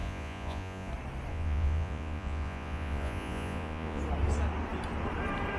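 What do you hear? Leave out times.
City street ambience: car traffic running steadily along a busy avenue with a deep, continuous rumble, and passersby talking nearby.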